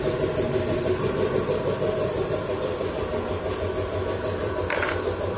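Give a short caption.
Reciprocating piston air compressor running steadily, with a fast, even pulsing from its pump.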